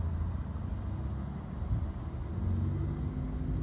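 Alfa Romeo Stelvio Quadrifoglio's 2.9-litre twin-turbo V6 idling with a steady low hum.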